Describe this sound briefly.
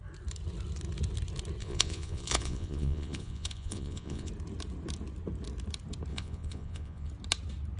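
Irregular small clicks and crackles over a steady low wind rumble on the microphone.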